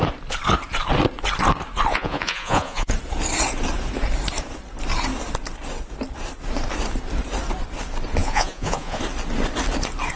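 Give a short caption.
Close-miked crunching and chewing of frozen jelly, many sharp crackling bites.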